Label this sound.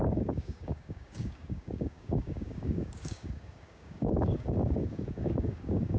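wind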